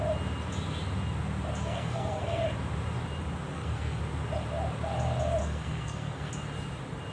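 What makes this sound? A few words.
dove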